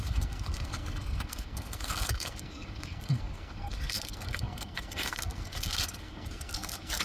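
Scattered light clinks and taps of dishes and cutlery being handled at a dining table, over a low steady rumble.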